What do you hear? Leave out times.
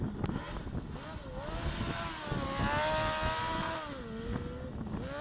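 Off-road racing buggy's engine revving hard through a dirt corner, its pitch rising and falling with the throttle.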